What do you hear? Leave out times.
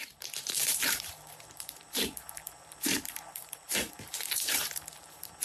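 Thick slime being squeezed and stretched by hand.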